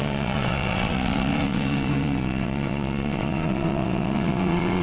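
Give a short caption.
Motorcycle engine heard onboard at race-track speed, running hard under load throughout. Its pitch glides slowly as it accelerates and slows, and jumps abruptly at several gear changes.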